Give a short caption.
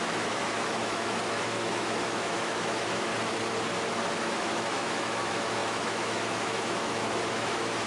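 R160 subway train standing in the station, its on-board equipment giving a steady hum with a low drone.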